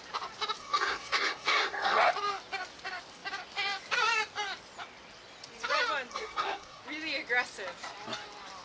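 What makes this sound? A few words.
chicken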